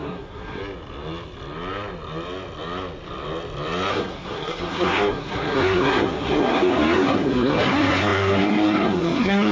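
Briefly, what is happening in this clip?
Desert Aircraft DA-50 gas engine of a 30% scale RC Extra 300, turning a 23x8 carbon-fibre propeller, with its pitch swinging up and down quickly and repeatedly as the throttle is worked through low aerobatics.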